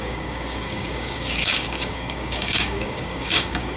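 A few short, sharp clicks and crinkles, a close pair among them, as the OnePlus 7's charging-port flex cable is pulled off the phone's frame by hand.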